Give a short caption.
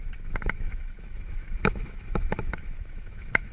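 Mountain bike riding down a rough dirt trail: a steady low rumble of tyres and wind.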